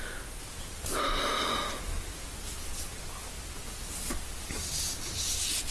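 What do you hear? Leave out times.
Soft rubbing and brushing noises from a hand stroking a dog's fur close to the microphone, coming in several short bursts.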